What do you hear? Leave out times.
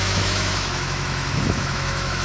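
John Deere 310D backhoe loader's four-cylinder diesel engine running as the machine drives and turns, its engine note rising and falling. A reversing alarm beeps in stretches.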